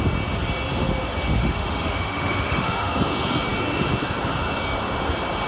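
Steady outdoor rumble with irregular low gusting, typical of wind buffeting a phone microphone, under a faint steady background hum.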